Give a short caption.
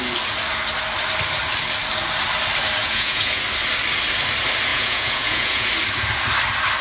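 Water running steadily from a tap or sprayer into a bathtub while a dog is rinsed.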